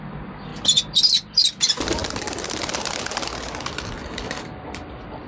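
Kestrel chicks: a few loud, high calls about half a second in, then a rapid flutter of wings lasting two or three seconds as a chick flaps while held in the hand.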